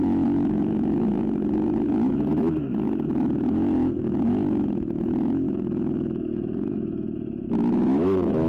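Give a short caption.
KTM 250 EXC two-stroke enduro motorcycle engine running loud and close, revving up and down as the bike is ridden.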